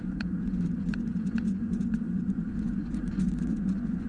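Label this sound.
car engine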